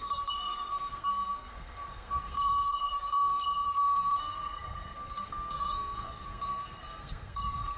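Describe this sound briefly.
Many sheep bells clanking irregularly as a flock moves and feeds, over a steady high tone.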